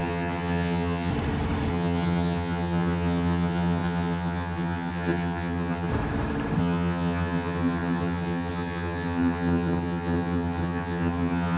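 A concrete boom pump truck's diesel engine running steadily, a low drone that holds the same pitch throughout.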